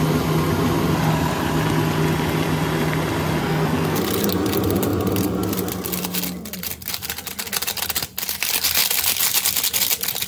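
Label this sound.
motor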